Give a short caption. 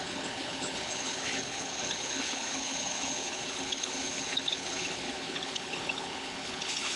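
Steady hum of running shop machinery, with scattered metallic clinks and taps as bolts and a hex key are handled on the steel table of a horizontal mill.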